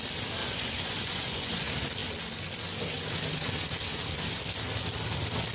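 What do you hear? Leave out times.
Chopped onion and ginger-garlic paste sizzling steadily in hot oil in a nonstick pan while being stirred with a silicone spatula.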